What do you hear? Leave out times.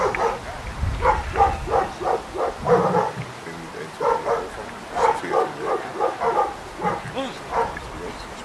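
A dog barking in quick runs of several barks each, the runs recurring through the whole stretch.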